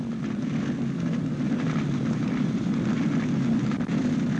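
Engines of a pack of motocross motorcycles running together in a loud, steady drone.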